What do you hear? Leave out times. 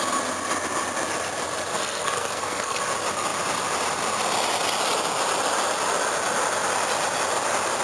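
Intermodal freight train passing close by, its container cars rolling past with a steady noise of wheels on rail.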